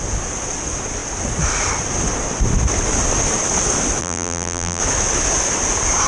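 Sea surf washing on a rocky shore as a steady rush, with wind buffeting the microphone in short low thumps near the start and about two and a half seconds in. A steady high whine runs above it.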